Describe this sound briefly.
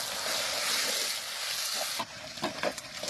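Marinated meat tipped into hot mustard oil with sliced onions, setting off a loud sizzle.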